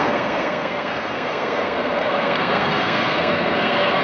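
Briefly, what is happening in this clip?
Jet engines of a heavy wide-body airliner.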